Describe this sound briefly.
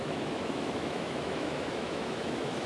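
Trout stream water rushing steadily over rocks around a wading angler, an even unbroken rush.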